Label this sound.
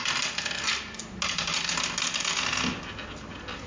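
oware board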